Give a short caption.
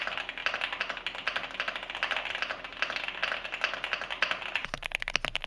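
Typing on a QK65 mechanical keyboard with lubed Gateron Oil King linear switches, an FR4 plate with PE foam, and double-shot ABS Cherry-profile keycaps.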